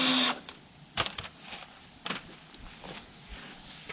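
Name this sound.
drill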